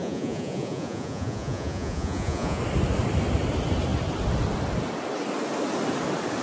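Ocean surf breaking and washing up on the sand, with wind rumbling on the microphone. The surf grows louder about two and a half seconds in.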